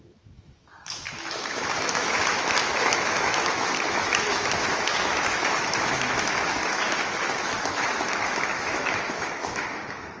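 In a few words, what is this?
audience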